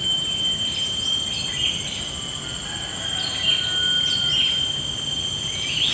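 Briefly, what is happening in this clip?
Steady high insect trilling in several pitches.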